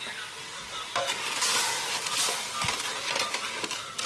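Wooden spatula stirring and scraping sugar into water in a thin aluminium pot on a gas burner, making sugar syrup. There is a sharp knock about a second in, then scratchy scraping and clicks.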